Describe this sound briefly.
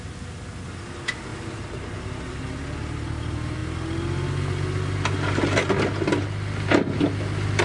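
Caterpillar D6D bulldozer's diesel engine running and rising in pitch as it takes load.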